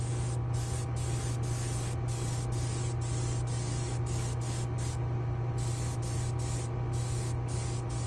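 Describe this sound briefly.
Gravity-feed airbrush hissing as it sprays paint, the hiss cutting off briefly many times as the trigger is let off and pressed again, over a steady low hum.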